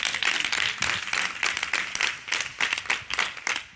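People clapping their hands: a dense, uneven run of sharp claps, as in applause.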